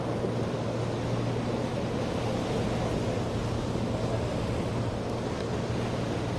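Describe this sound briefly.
Boat engines running with a steady low hum, mixed with waves and wind buffeting the microphone.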